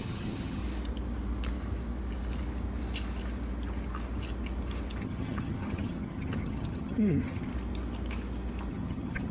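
A person chewing a mouthful of cassava leaf stew and cabbage rice, with faint small mouth clicks over a steady low hum. About six and a half seconds in comes one short, falling "mmm".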